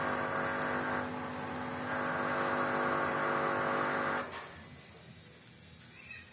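LG 7 kg inverter direct-drive front-loading washing machine spinning: a steady motor whine over the rush of the drum. About four seconds in it cuts off abruptly, leaving a faint low hum.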